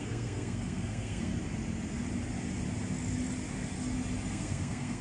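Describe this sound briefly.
Steady low rumble of street traffic, with a motor vehicle engine humming through it.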